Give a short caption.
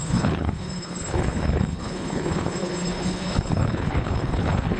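Quadcopter's electric motors and propellers heard from the onboard camera.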